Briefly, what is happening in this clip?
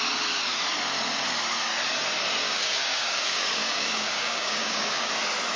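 Super stock pulling tractor's engine running at full power under load during a pull, a loud continuous drone whose pitch wavers up and down.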